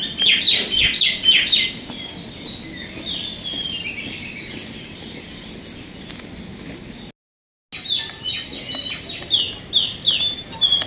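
Small birds chirping in quick runs of short, falling notes, with the audio cutting out for about half a second around the middle.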